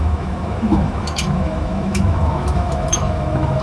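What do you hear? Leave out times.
Light metallic clicks and taps of hand tools and a feeler gauge on the rocker arms of a Mitsubishi Canter diesel engine as its valve clearances are set.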